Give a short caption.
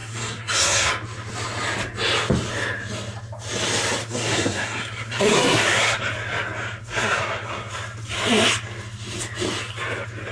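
Grapplers breathing hard and panting, with irregular scuffs and rustles of bodies and clothing shifting against each other, over a steady low hum.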